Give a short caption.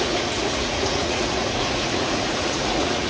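Aquarium filter running: a steady trickle and splash of moving water with a faint hum underneath.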